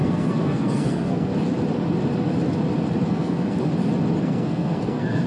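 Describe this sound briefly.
Steady cabin noise of an Airbus A320 on approach, heard from a window seat by the wing: an even roar of engines and airflow with a faint steady hum.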